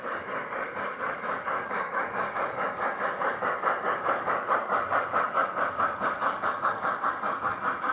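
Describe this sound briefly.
A G-scale model Big Boy steam locomotive. On the workbench there is a steady hiss. After a cut, the running locomotive and its train make a fast, even rhythmic beat that grows louder as they pass.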